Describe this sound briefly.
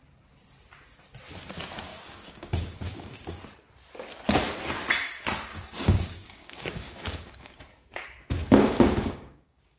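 Packaging being handled in a shipping carton: cardboard and plastic wrap rustling and scraping.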